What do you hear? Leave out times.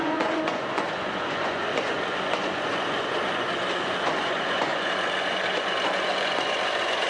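KiHa 181-series diesel railcar set pulling slowly out and passing close by, its diesel engines running steadily under load.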